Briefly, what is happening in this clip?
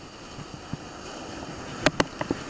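Wind on the microphone over ocean surf.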